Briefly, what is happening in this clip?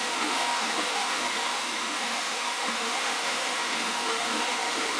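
A steady whirring hiss with a low hum under it, like a fan or small motor running, with faint irregular soft taps.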